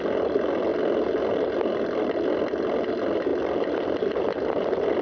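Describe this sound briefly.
Steady wind and tyre rolling noise picked up by a bicycle-mounted camera while riding on a paved trail.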